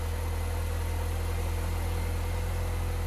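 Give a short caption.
2005 R53 Mini Cooper S supercharged 1.6-litre four-cylinder idling steadily, the revs having just settled after starting. It runs smoothly with no exhaust blowing, on its newly fitted supercharger bypass valve and catalytic converter.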